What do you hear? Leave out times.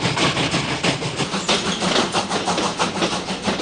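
A real steam train chugging along, recorded from the doorway of a moving carriage: a steady, rhythmic clickety-clack of wheels over the rails with the locomotive's chuffing.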